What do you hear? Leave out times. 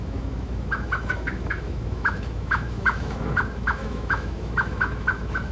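Common blackbird giving short, clipped calls, about twenty in irregular runs.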